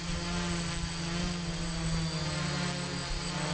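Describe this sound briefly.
Electric motors and propellers of a radio-controlled multirotor in flight: a steady buzz whose pitch wavers up and down as the throttle changes, with a thin high whine running through it.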